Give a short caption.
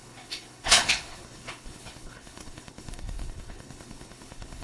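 A few faint clicks and knocks.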